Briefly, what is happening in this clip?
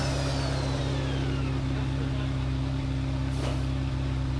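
Ferrari F40's 2.9-litre twin-turbo V8 idling steadily on a chassis dyno after a pull.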